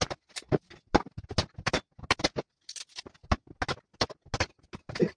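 Split firewood and kindling knocking against each other and against the stove as they are handled and laid into the firebox: an irregular series of short, sharp wooden knocks.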